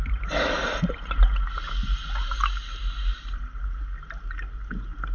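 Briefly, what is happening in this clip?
Scuba diver breathing through a regulator underwater.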